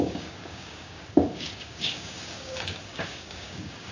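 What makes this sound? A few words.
footsteps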